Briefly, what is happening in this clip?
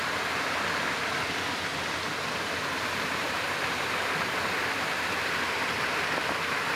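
Pond aerator running: a steady rush of churning water.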